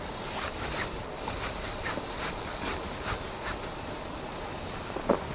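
Spinning reel being cranked on a fishing rod: a faint run of light, irregular ticks over a steady background hiss, with a couple of sharper ticks near the end.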